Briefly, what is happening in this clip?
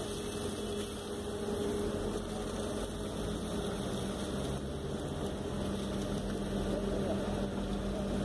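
Backhoe loader's diesel engine running steadily while its hydraulic arm lifts a bucket of mud and debris.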